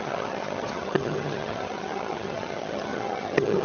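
Two darts striking a bristle dartboard, one about a second in and a louder one near the end, over a low steady murmur from the arena crowd.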